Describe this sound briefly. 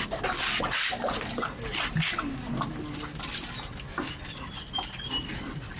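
Wirehaired Vizsla puppy and dogs playing.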